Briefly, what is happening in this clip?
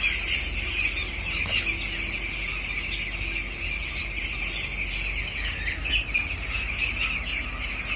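A large flock of broiler chicks peeping continuously in a dense, high chatter.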